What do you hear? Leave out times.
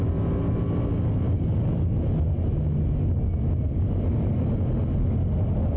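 Audi R8 V10 plus's 5.2-litre V10 at racing speed, heard inside the cabin.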